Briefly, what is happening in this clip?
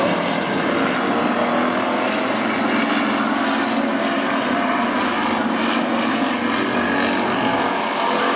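V8 engines of several WISSOTA Street Stock dirt-track race cars running hard at racing speed. The sound is loud and continuous, swelling and easing as the cars pass.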